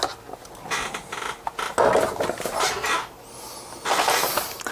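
Handling of a new computer fan's cardboard box and packaging on a wooden workbench: scattered clicks and taps, a sharp knock about two seconds in, and a rustle of packaging near the end.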